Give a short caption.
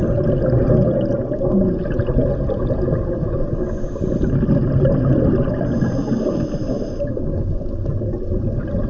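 Scuba diver breathing through a regulator underwater.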